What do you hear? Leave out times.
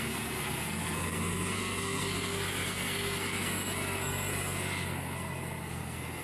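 Diesel engines of a Swaraj tractor and a JCB backhoe loader running close together, a steady low engine hum.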